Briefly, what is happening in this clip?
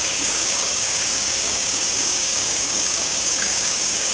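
Water pouring steadily into a shallow pool from an inlet, an even, unbroken hiss.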